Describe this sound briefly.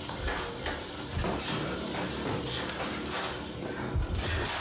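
Two people boxing sparring.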